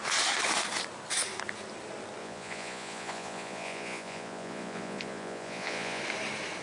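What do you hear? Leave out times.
Handling noise.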